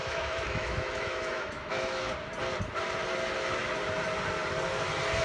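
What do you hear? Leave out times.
Nickel Plate Road 765's chime steam whistle sounding long, held blasts as the 2-8-4 Berkshire steam locomotive approaches.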